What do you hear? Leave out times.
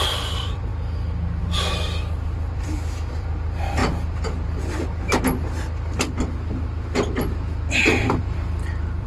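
A steady low hum with scattered scrapes, rubs and sharp clicks.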